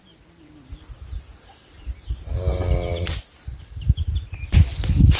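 A goat bleats once, about two and a half seconds in, and a sharp snip of pruning shears cutting a bougainvillea branch follows right after. Near the end comes a burst of rustling and handling noise.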